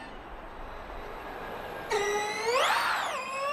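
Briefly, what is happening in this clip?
Gen3 Formula E cars' electric drivetrain whining on track. A first high-pitched whine fades away.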